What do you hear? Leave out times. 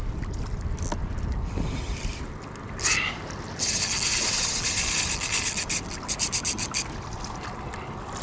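Wind buffeting the microphone and water noise around a kayak while a hooked fish is fought on a spinning reel, with a few knocks of handling.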